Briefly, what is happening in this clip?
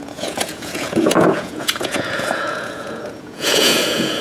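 Paper pages of a CD lyric booklet being flipped by hand: light rustling with two sharp clicks.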